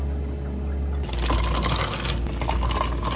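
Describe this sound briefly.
Iced-drink making.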